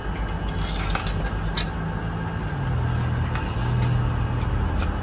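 A low steady motor hum, like a vehicle engine running, dropping slightly in pitch about halfway through, with a few light clicks and clinks.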